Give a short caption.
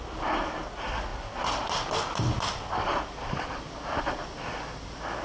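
Paintball markers firing across the field.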